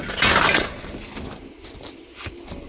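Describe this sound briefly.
Metal parts and tools being handled during appliance repair work: irregular clatter, knocks and scraping.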